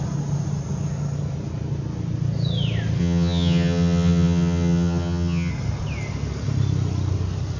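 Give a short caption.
Motor vehicles passing nearby: a low engine hum that swells and fades several times.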